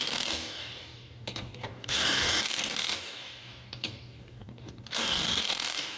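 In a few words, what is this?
impact wrench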